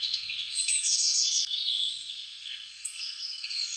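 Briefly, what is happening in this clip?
Many birds chirping and singing over one another in a dense chorus, with a thin held whistle note now and then.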